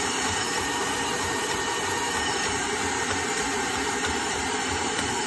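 Electric stand mixer running steadily, its wire whisk beating heavy cream and powdered sugar into whipped cream near stiff peaks.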